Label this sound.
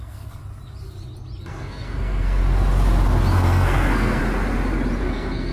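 car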